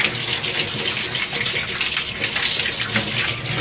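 Tap water running from a wall-mounted faucet and splashing over a cat's wet fur into the sink as the soap is rinsed out, a steady rush with a few sharper splashes.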